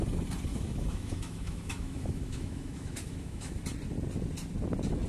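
Heavy tipper truck's diesel engine running at idle, a steady low rumble that grows louder about four and a half seconds in, with wind buffeting the microphone.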